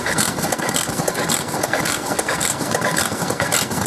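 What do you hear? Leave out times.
Petter Patent oil engine, a single-cylinder horizontal stationary engine, running at a steady speed with an even, regular beat of sharp knocks.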